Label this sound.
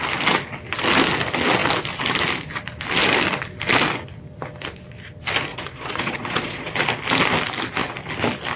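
plastic bag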